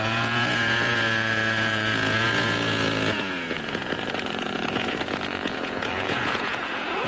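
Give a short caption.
Gasoline chainsaw running under load as it cuts into a large tree trunk, its pitch dipping and recovering.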